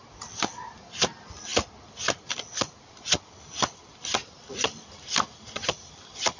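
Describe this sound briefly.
A tarot deck being shuffled by hand, overhand style.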